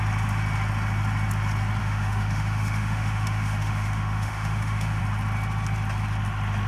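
Tractor engine running steadily, a low even hum with no change in pitch, as it pulls a granular fertilizer spreader along the row.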